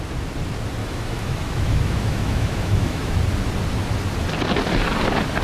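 Steady rain with low thunder beneath it; the thunder swells about four and a half seconds in.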